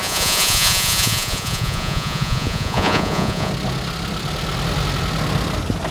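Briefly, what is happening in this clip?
A small 4x4's engine runs with a steady low rumble.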